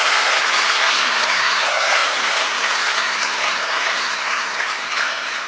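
Audience applauding, fading away gradually toward the end.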